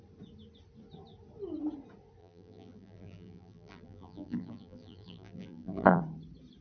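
Baby chicks peeping faintly and repeatedly, with one loud thud about six seconds in as a brick is set down on the concrete floor.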